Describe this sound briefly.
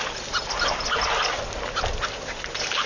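Ducks calling: a busy string of short, quick calls from several birds, overlapping throughout.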